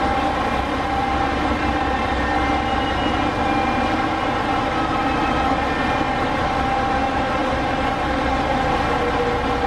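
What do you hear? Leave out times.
Steady drone of diesel railcar engines running at low speed or idling, made of several held tones, as a diesel train creeps in to a platform.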